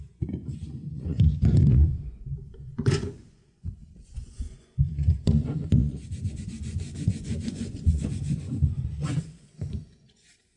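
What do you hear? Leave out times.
A cloth rag rubbed over a wooden hiking stick in quick, even back-and-forth strokes.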